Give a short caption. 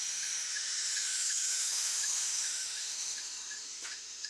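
High-pitched whine of the Turbo Racing 1:76 C50 micro RC semi truck's small electric motor and gears, rising and falling in pitch as the truck speeds up and slows.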